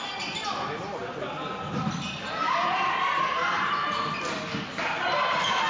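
Floorball play echoing in a sports hall: short clicks of plastic sticks and ball, footsteps, and players' raised voices calling out, louder from about two and a half seconds in.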